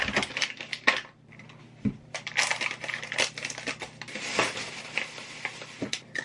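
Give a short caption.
Rolled oats and nuts being scooped, poured and handled in a ceramic bowl, with plastic packaging crinkling: a few separate clicks.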